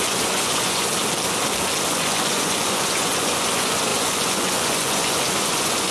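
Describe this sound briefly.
Steady rain falling: an even hiss with scattered drops ticking through it.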